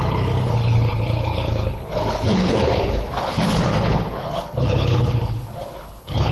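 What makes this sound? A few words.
lion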